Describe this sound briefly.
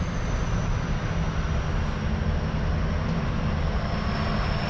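Large truck engine running steadily.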